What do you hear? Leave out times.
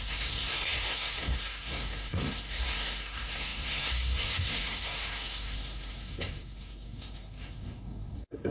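Squid frying in hot oil in a stainless steel pan, a steady sizzle with scattered clicks and scrapes of metal tongs against the pan.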